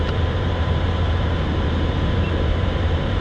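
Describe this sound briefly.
Steady low rumble with an even hiss and a faint, steady high tone running through it.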